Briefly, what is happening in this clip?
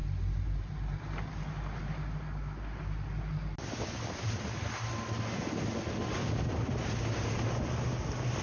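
Wind buffeting the microphone over rushing, choppy sea water, with the low drone of the camera boat's outboard-type motor underneath.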